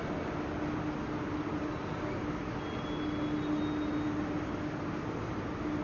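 Escalator running: a steady mechanical hum with a steady low tone through it.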